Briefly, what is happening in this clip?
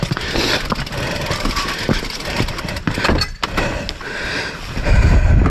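Mountain bike rolling over a rough, wet trail, with constant rattles and knocks from the bike and a few heavier low thumps. A wavering buzz comes and goes over the top.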